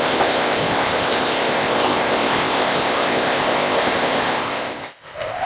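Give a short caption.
Water rushing over the rocks of a small cascade in a shallow boulder stream.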